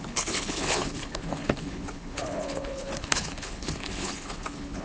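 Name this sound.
rooster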